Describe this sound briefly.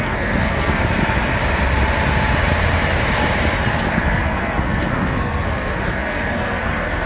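Steady low rumble with an even hiss, no distinct events.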